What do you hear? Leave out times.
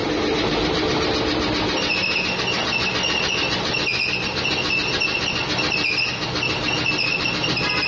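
Plastic injection moulding machine running steadily.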